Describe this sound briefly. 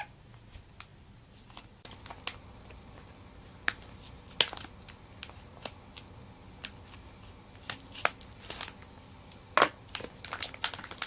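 Clear plastic wrap crinkling and tearing as it is peeled off a plastic food tray. It comes as scattered sharp crackles.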